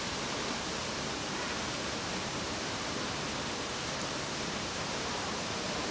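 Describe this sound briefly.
Steady, even rushing noise of outdoor ambience, like running water, with no splashes or other single sounds standing out.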